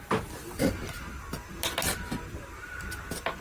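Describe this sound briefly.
Scattered short, sharp clicks and knocks in a quiet room, the last close pair as a finger presses the push button on a round panel-mount voltmeter.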